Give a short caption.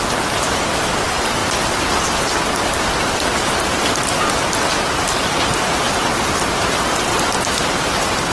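Steady rain pattering on foliage: a faint, even hiss with many scattered light ticks of drops.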